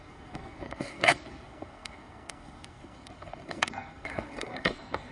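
Footsteps and camera-handling knocks as a person walks with a handheld camera across a bare floor: a few scattered clicks and light thuds over faint hiss. The loudest knock comes about a second in, and a quick run of clicks follows near the end.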